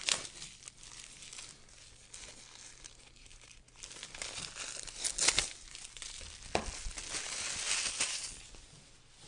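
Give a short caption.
Packaging and cardboard contents of a board game box being handled and unpacked: irregular rustles and scrapes.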